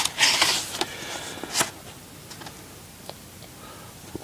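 Paper pages of a stapled softcover book being turned by hand: a sharp click and a couple of rustling swishes in the first two seconds, then quiet with a few faint ticks, and another rustle near the end.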